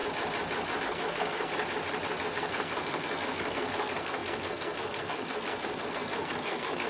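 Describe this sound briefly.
HIGHTEX 7273CNC/X heavy-duty programmable pattern sewing machine running at high speed, its needle stitching rapidly and steadily through polyester strap webbing held in a clamp frame.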